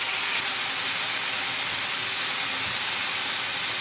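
Chicken breast pieces sizzling as they sear in a hot frying pan on high heat: a steady, even hiss.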